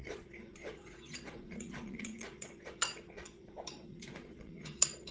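Metal fork clinking and scraping against a small ceramic bowl while grated beet salad is picked up and eaten: a run of small clicks, with two sharper clinks about three and five seconds in.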